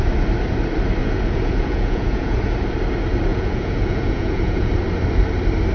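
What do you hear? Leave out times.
Road noise inside a car's cabin at highway speed: a steady low rumble from the tyres and engine.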